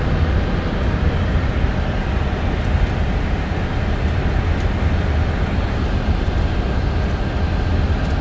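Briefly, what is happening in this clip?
Steady flight-deck noise of a Boeing 747-400 on approach: a constant rush of airflow and engine noise.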